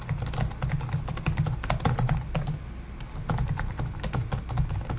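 Typing on a computer keyboard: a quick, uneven run of keystrokes, over a low steady hum.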